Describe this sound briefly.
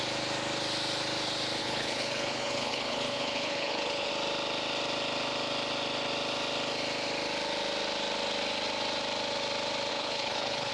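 Pressure washer running steadily, its water jet spraying and hissing as it rinses soap foam off a car.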